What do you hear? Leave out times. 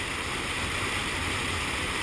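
Steady wind rush on the microphone of a moving scooter.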